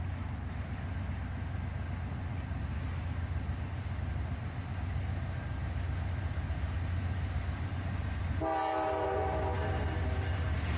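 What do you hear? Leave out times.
Freight train's diesel locomotives rumbling as they approach, growing steadily louder.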